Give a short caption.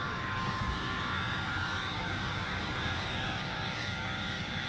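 Electric pet hair clippers running with a steady buzz as they shave a Persian cat's long coat.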